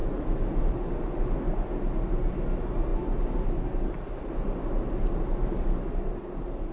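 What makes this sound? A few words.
ferry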